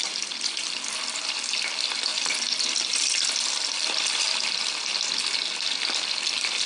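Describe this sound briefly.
Cornflour-coated paneer cubes deep-frying in hot refined oil.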